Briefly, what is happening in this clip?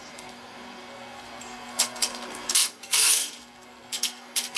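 A metal fork clinking and scraping against ceramic plates as chicken strips are turned in beaten egg and breadcrumbs.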